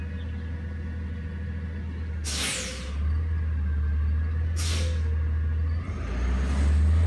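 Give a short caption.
Autocar ACX garbage truck with a McNeilus ZR automated side-loader body approaching and pulling up.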